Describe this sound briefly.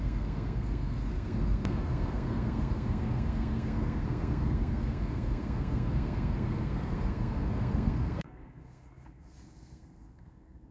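Steady low rumble of road and engine noise inside a Citroën car's cabin while driving at about 55 mph.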